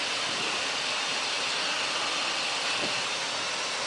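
Steady cockpit noise of a Cessna Citation XLS in its climb: an even rush of airflow and twin turbofan engines, with a steady high tone running through it.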